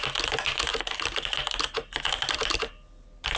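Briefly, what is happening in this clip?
Continuous typing on a Tecware Phantom 96 mechanical keyboard with Outemu Red linear switches: rapid keystroke clacks with a pronounced metallic ping.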